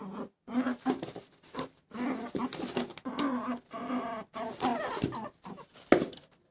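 Rabbit squeaking in a rapid run of short calls, broken by brief pauses.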